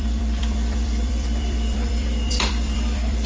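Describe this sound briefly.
Plastic screw cap on a carton of heavy whipping cream twisted open with two sharp clicks.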